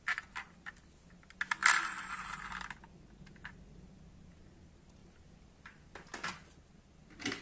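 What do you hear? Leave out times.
Die-cast metal model cars being handled: scattered clicks and taps of small metal and plastic parts against fingers.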